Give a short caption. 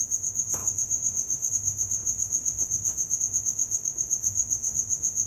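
An insect trilling steadily on one high pitch with a fast, even pulse, like a cricket, over a faint low hum.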